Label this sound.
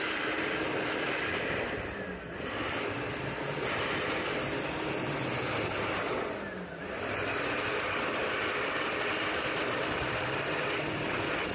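hand dryer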